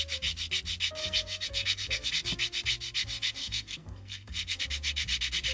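Chrome-plated plastic model engine part rubbed on a sandpaper block in quick, short back-and-forth strokes, a steady dry rasping with a brief pause about three and a half seconds in. The sanding is flattening the part's gluing face and stripping the chrome plating off it.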